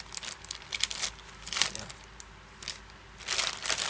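Plastic courier mailer bag crinkling and tearing as hands pull it open: a string of short crackles, with longer rips about two seconds in and again near the end.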